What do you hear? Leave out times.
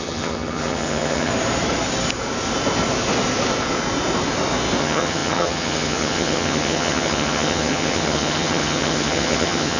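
Matsuura MC-510V CNC vertical machining center running, its spindle and end mill milling metal with steady machine noise.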